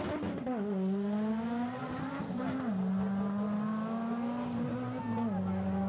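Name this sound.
car engine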